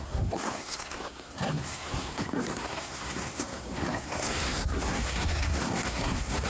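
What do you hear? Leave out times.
Footsteps through tall grass and bracken ferns, with the stems brushing and rustling against legs at each irregular step.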